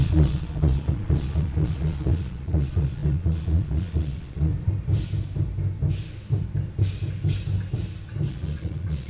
Zhongzheng Rd., Luzhou District - Traditional temple Festival
Traditional temple Festival, Traffic Noise, Binaural recordings, Sony PCM D50 + Soundman OKM II